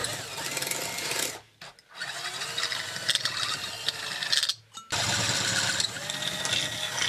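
Cordless drill boring through the metal pieces of a radiator cap held in locking pliers. It runs in three bursts of two to three seconds each, with short stops between.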